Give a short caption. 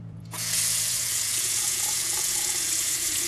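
Bathroom sink faucet turned on.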